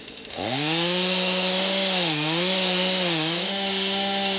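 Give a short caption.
Husqvarna two-stroke chainsaw, running on a lean 100:1 fuel-oil mix, cutting wood. It revs up to full throttle, its pitch sagging under load in the cut, and drops back to idle between cuts.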